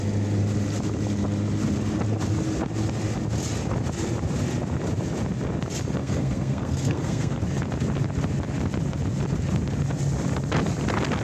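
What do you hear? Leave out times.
A 1991 Johnson 20 hp two-stroke tiller outboard runs at full throttle on a 14-foot aluminum boat, a steady engine drone under a rush of wind and water.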